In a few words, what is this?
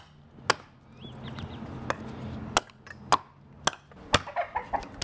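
hatchet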